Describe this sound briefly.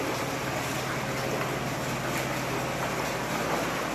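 Feet wading and splashing through ankle-deep floodwater on a hard floor, a steady sloshing wash.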